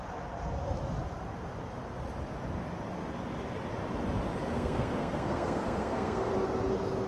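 Road traffic noise: a continuous rumble of passing vehicles that swells toward the end, with a faint steady engine hum near the end.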